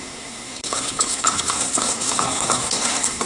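Wooden stick stirring two-part epoxy paste in a small plastic cup: irregular light scrapes and taps against the cup, starting about half a second in.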